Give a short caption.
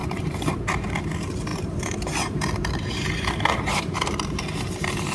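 Scissors cutting through black paper: a faint run of short, irregular snips as the blades follow a curved line.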